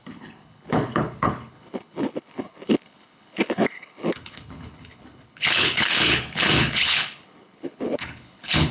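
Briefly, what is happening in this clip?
A few knocks of metal parts being handled.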